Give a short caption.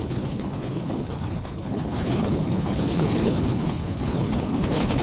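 Strong wind buffeting the microphone in a dense, uneven rumble, over the wash of breaking surf on a rough sea.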